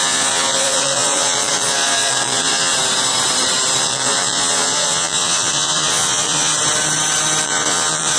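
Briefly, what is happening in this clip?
Angle grinder with a thin cut-off wheel cutting through sheet-steel floor pan, its high whine wavering and sagging in pitch as the wheel loads up in the cut.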